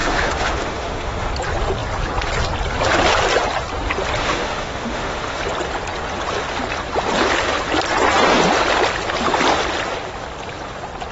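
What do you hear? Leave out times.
A paper blending stump rubbing graphite into drawing paper: soft scratchy swishes that swell and fade in uneven strokes.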